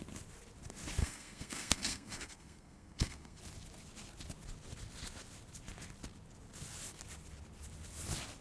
Tying shoelaces: a close-up listen to a very subtle sound when two pieces of string is being tied around each other. You can hear the fumbling of hands swooshing the string around each other and a harder sound of when the knot is being pulled so that it doesn't come loose. Can be used for dramatics and overexaggerating. Recorded with the Zoom H6, Rode NTG.